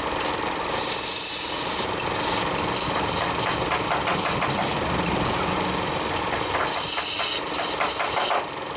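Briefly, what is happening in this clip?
Wood lathe running with a steady hum.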